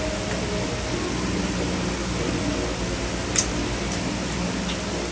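A few small sharp clicks, the loudest about three and a half seconds in, over a steady low room hum: rambutan rinds being split and peeled open by hand.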